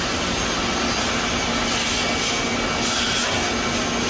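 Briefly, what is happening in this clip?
Steady machine hum with one constant low tone and a noisy wash over it, from a Brother TC-22B CNC drilling and tapping center running.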